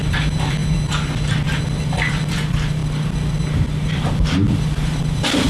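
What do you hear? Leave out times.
Oranges being cut and hand-squeezed: scattered knocks of a knife on a cutting board and handling sounds over a steady low hum.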